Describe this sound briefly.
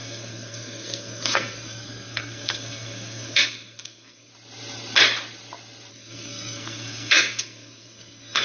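Chef's knife slicing a red onion on a wooden cutting board.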